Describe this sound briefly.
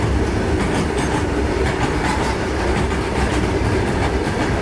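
Covered BCNA freight wagons rolling past: a loud, steady rumble of steel wheels on rail with a rapid clatter of wheelsets over rail joints, and a faint high wheel squeal now and then.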